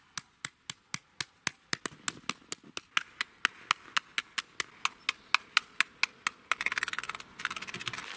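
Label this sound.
snow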